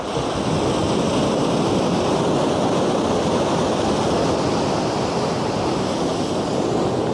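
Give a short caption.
Sea surf breaking and washing up the beach.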